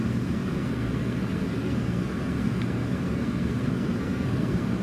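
Steady low hum with a constant hiss of background noise and no distinct events.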